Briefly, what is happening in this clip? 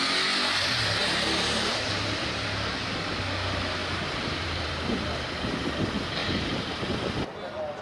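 City street traffic.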